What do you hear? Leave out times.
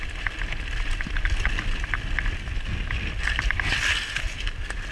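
Mountain bike riding fast down a rough dirt track: tyre noise and the bike rattling, with frequent sharp knocks over bumps and a steady low rumble.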